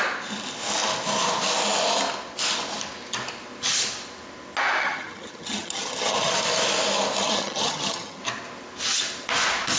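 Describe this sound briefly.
Router plane cutting in a groove in a wooden board.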